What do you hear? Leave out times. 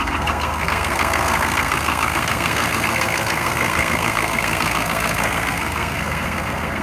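A few scattered clicks.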